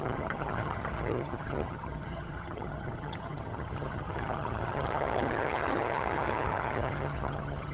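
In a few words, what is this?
waves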